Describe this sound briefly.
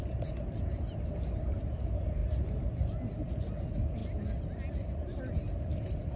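Steady low outdoor rumble with faint voices of people talking in the background.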